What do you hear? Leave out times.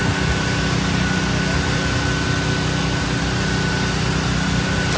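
A steady machine hum with a thin high tone over an even rushing noise, unchanging throughout.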